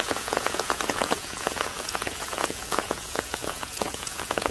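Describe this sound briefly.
Spring rain falling, with many close drops tapping irregularly on surfaces.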